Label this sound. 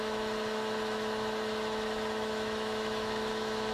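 paramotor engine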